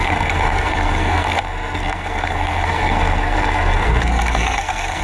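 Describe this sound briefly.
Submersible dredge running steadily, heard underwater at its suction nozzle: a constant machine hum with many steady tones over the rush of water and sand being drawn into the ribbed intake hose.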